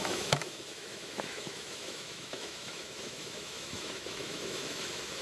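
Steady wind noise, an even rushing hiss, with a few sharp clicks in the first half second.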